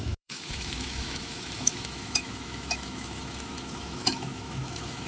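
Flour-dusted chicken breast pieces sizzling softly in shallow oil in a frying pan, with a few light clicks of metal tongs as the pieces are picked up. The sound drops out for a moment about half a second in.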